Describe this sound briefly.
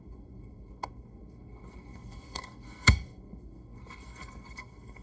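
Hands handling a plastic Traxxas Rally RC car chassis and a screwdriver on a workbench mat: light scraping and scattered small clicks.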